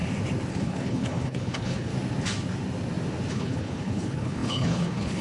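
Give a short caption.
Steady rumbling, rattling noise of a moving vehicle, beginning abruptly and carrying scattered sharp clicks and rattles, with faint voices in the background.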